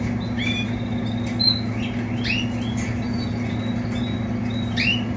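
Caged canaries giving short chirps, scattered a few at a time, over a steady low hum.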